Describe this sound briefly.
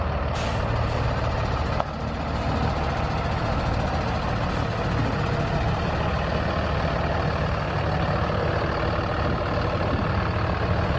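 Mercedes-Benz MBE906 6.4L inline-six turbo diesel of a Freightliner M2 semi truck running steadily.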